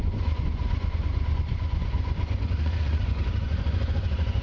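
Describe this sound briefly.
Motorcycle engine running at a standstill.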